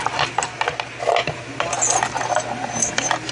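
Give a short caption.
Scattered light metallic clicks and clinks of keys and lock hardware being handled, with a few sharper knocks, over a faint steady low hum.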